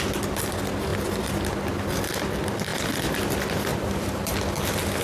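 Thin plastic wrapper crinkling and rustling as it is cut with scissors and pulled open, with a few sharper snips and clicks scattered through it.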